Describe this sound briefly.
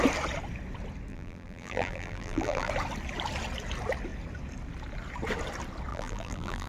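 Small waves lapping and trickling over a pebbly shore, with irregular light splashes and a steady low rumble underneath.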